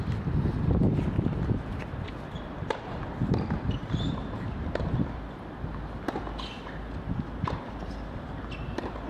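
Tennis rally on a hard court: sharp racket strikes and ball bounces about once a second, over wind noise on the microphone.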